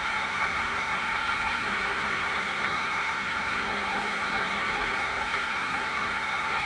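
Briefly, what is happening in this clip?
Mini mill spindle motor running steadily with a small twist drill boring a hole into a brass bush, a steady whine with fixed tones.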